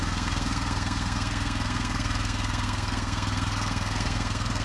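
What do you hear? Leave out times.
Royal Enfield Himalayan's 411 cc single-cylinder engine idling while still cold after a cold start.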